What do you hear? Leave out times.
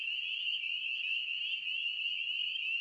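Chorus of many spring peepers calling at once, their high, rising peeps overlapping into a steady shrill ringing.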